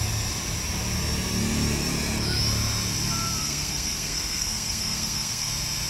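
S11 quadcopter drone hovering, its propellers and motors giving a steady high whine. The pitch dips briefly and comes back about two seconds in.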